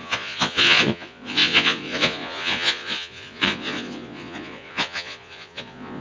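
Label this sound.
plastic bag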